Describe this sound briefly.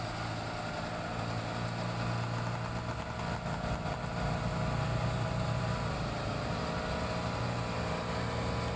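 Electric winch on the front bumper of an off-road 4x4 whining steadily as it reels in its cable and drags the vehicle through mud, over the vehicle's engine running.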